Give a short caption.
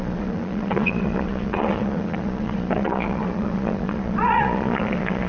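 Tennis rally on a hard court.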